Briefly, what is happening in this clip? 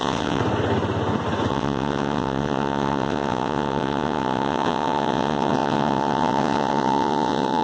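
WAP-7 electric locomotive and LHB passenger coaches running past: a steady rumble of wheels on rail.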